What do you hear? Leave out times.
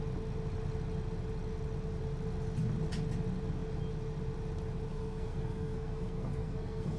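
MAN NL 223 city bus, six-cylinder diesel, running steadily.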